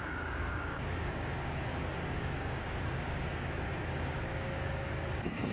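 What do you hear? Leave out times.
Steady in-cabin noise of a Tu-22M3 bomber in flight: a continuous roar of its two NK-25 turbofan engines and the airflow, with a constant high whine.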